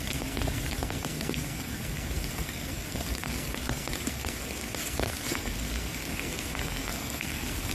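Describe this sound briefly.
Heavy rain falling: a steady hiss of rain on wet surfaces, with many sharp ticks of single drops landing close by.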